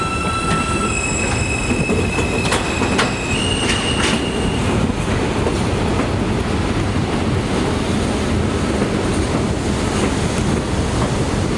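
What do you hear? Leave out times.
Vintage New York City subway cars roll along an elevated station track with a steady, loud rumble and wheels clicking over rail joints.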